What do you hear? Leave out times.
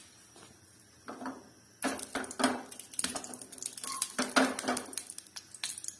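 A metal spoon scraping and knocking against a stainless steel frying pan as lumps of solid ghee are spooned in.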